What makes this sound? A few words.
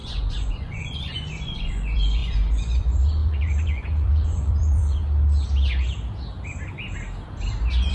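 birds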